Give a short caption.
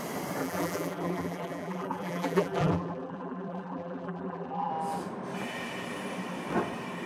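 Cabin running noise of a JR West 201-series electric train: a steady rumble and hum, with a few sharp clicks of the wheels over rail joints.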